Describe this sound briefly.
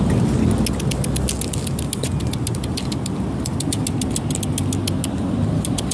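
Roadside noise: a steady low rumble of road traffic.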